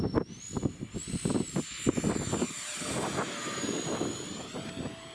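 Electric ducted fan of a 3D-printed RC jet whining high in flight, its pitch stepping up about half a second in and shifting again with throttle. Irregular low rumbling from wind on the microphone runs under it.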